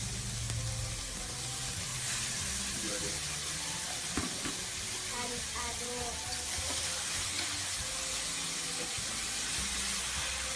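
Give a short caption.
Broccoli, cauliflower and fish balls sizzling steadily in a hot stainless steel frying pan as they are stir-fried with a wooden spatula.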